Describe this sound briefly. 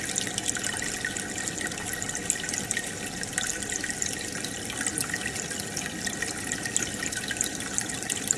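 Aquarium water bubbling and trickling steadily, with a dense patter of small splashes and drips.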